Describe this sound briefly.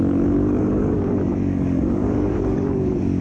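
Off-road vehicle engine running without a break, its pitch rising and falling again and again as the throttle is opened and eased off.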